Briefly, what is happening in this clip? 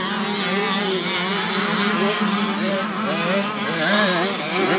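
A mini youth ATV's small engine revving hard and falling off again and again as the quad accelerates, jumps and corners on a dirt track, its pitch climbing and dropping in waves over a steadier engine drone.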